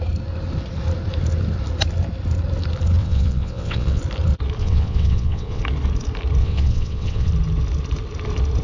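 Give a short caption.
Wind buffeting a moving camera's microphone: a loud, uneven low rumble, with a few faint clicks or knocks.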